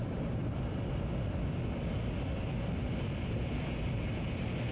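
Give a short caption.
Cabin noise of a Series N700 Shinkansen running at speed through a tunnel: a loud, steady low noise with a few faint ticks.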